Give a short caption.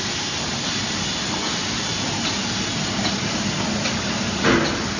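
ZY440 automatic book endsheet gluing machine running: a steady mechanical whir and hiss over a low hum.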